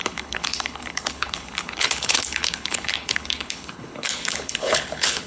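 Plastic packets of modelling clay crinkling in the hands: a packet of Crayola Model Magic squeezed, then packets shuffled about in a box, in a quick, irregular run of crinkles with a short pause near the end.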